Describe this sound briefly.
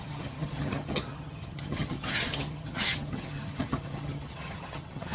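Cardboard shipping box being opened by hand: flaps scraping and rubbing in irregular bursts.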